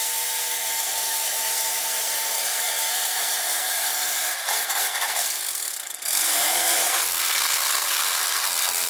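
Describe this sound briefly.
Makita hammer drill on hammer-only setting hammering a copper earth rod down into the ground, in three long steady runs with two short pauses.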